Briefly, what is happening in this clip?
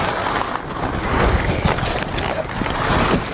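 Dry banana leaves rustling and crackling, a continuous dense crinkling as the leaves are shifted.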